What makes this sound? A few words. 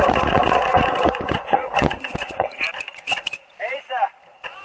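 mountain bike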